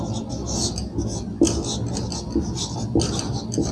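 A marker pen writing on a whiteboard: a series of short scratchy strokes with a few light taps as letters are formed.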